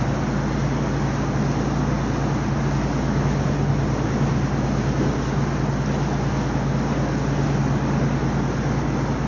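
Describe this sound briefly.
River cruise boat's engine droning steadily while under way, with a constant rushing noise over it.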